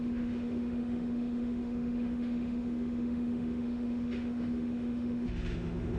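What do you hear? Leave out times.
Steady hum of a kitchen appliance, with a few light clicks and scrapes of a knife spreading cream cheese on bread.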